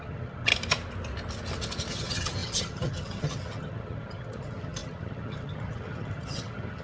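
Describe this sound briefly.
Paper fast-food wrapping and fry packet rustling and crinkling in short scattered bursts as fries are handled.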